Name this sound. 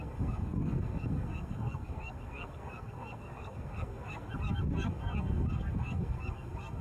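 bird flock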